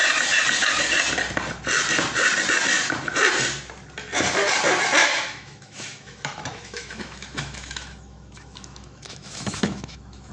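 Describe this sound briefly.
A hand tool scraping an opening in a grey electrical enclosure box.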